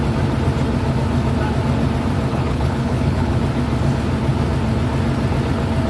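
Tadano TS-61LN truck crane's engine idling with a steady low rumble.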